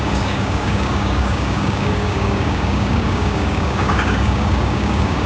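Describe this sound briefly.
Steady low background hum and rumble with a held low tone.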